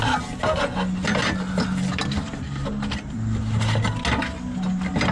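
Hands fitting plastic parts on a diesel fuel filter: scattered sharp clicks and taps with rubbing of plastic, as a second clip is snapped into place.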